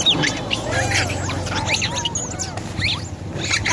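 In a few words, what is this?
macaque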